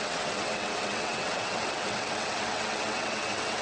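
High-expansion foam generator discharging: a steady, even fan-like rush of air with a faint low hum, unchanging throughout.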